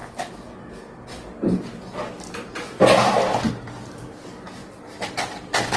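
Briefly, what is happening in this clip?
A stiff paper cone being handled on a cardboard base: scattered light taps and clicks.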